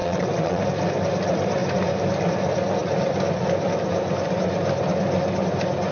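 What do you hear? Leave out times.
Large electric planetary mixer running steadily, its wire whisk spinning through a bowl of beaten eggs; a constant motor hum and whirr.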